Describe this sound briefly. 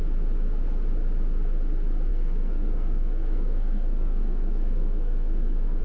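Inside a London double-decker bus: the steady low drone of its engine with road and tyre noise.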